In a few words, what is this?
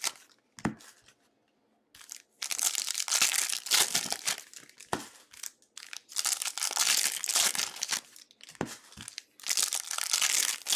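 pack wrapper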